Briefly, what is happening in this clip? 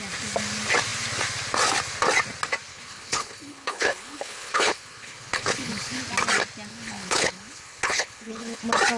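Metal spatula scraping and knocking against a steel wok during stir-frying, with oil sizzling. A loud sizzle of garlic and chili frying in oil comes first.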